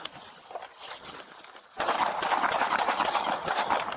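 Handling noise on a body-worn camera during a sudden close struggle: irregular knocks in the first half, then from about halfway a loud, dense rustling and scraping of clothing against the microphone.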